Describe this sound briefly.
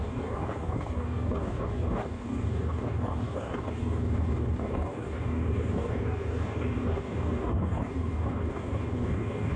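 Motorboat engine running steadily at speed, a constant low hum.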